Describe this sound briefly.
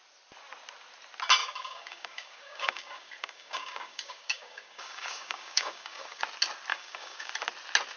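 Wooden chopsticks stirring cooked rice in an aluminium pot, with many quick clicks and scrapes against the pot's metal sides.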